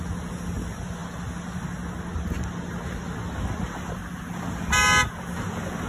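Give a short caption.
Traffic driving through a city intersection, a steady rumble of car engines and tyres.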